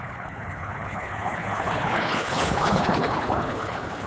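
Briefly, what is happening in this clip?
A vehicle passing close by on a wet road.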